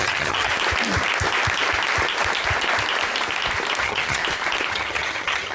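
Audience applauding: a dense patter of many hands clapping, thinning out near the end.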